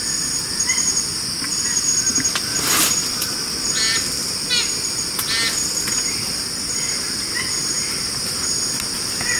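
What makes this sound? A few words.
bird-of-paradise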